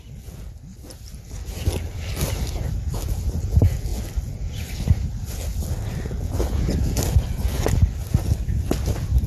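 Footsteps walking over pasture grass, with a steady low rumble under them. The short knocks come more often in the second half.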